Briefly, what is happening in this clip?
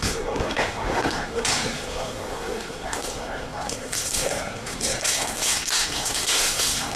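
O-Pee-Chee Platinum hockey card boxes and foil packs being handled and opened on a table: scattered knocks and clicks of cardboard, with crinkling and tearing of wrappers.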